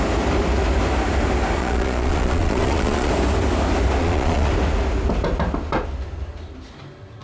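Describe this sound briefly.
Subway train running, heard from inside the car: a steady rumble and rush that swells slightly.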